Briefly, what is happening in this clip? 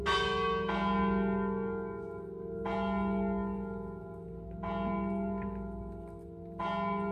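Three swinging church bells, a peal in F3 flat (cast by De Poli and Clocchiatti), rung in the Friulian swinging style.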